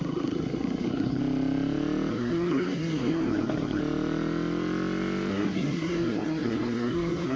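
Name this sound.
motorcycle engine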